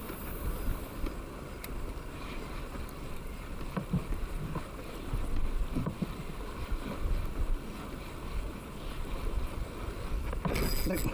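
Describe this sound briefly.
Wind and water noise on the microphone of a small boat at sea: a steady low rumble with a few light knocks.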